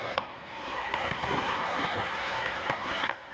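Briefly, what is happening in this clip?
Ice hockey skates scraping and carving on the ice close to the net, with several sharp knocks of sticks and puck against the goalie's pads and the net, over a steady rink hum.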